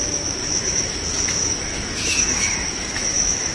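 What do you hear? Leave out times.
Insects trilling in one steady high-pitched tone with no break, with a few faint clicks over it.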